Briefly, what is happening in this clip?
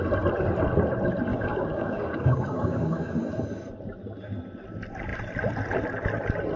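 Underwater ambience of a scuba dive.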